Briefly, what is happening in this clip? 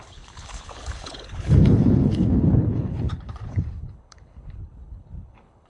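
Wind gusting over the microphone in loud low surges, over water lapping at a bass boat's hull, with scattered small clicks in between.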